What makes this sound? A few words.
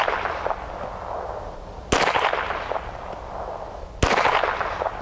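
pistol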